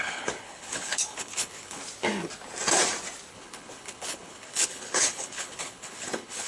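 A cardboard box's packing tape being slit open with a small hand cutter: soft scratchy strokes with three sharp clicks, the loudest about two and a half seconds in.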